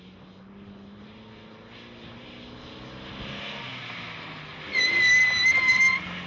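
Off-road rally pickup's engine running and growing louder as the truck approaches. Near the end comes a loud, shrill, steady high tone, once for about a second and then again briefly.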